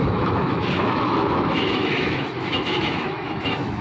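Heavy Volvo 6x6 tractor truck's diesel engine running as it slowly hauls a loaded low-bed trailer past, a steady dense rumble.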